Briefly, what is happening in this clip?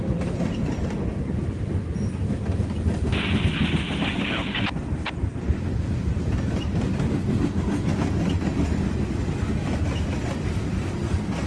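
Freight train of covered hoppers, tank cars and boxcars rolling past close by: a steady rumble with the clack of wheels over the rail joints.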